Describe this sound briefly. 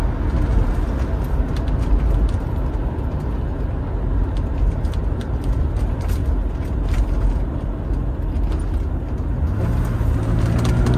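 The 3.4-litre straight-six of a 1980 BMW E23 735i with a manual gearbox, heard from inside the cabin while driving at steady revs.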